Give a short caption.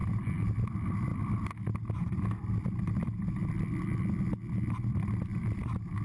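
Mountain bike descending a dry dirt and rocky singletrack, picked up by its on-board camera: a loud, steady rush of wind and tyre rumble, broken by frequent small knocks and rattles from bumps on the trail.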